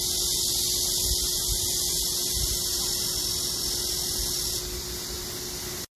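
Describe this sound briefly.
Pond fountain jets spraying and splashing onto the water.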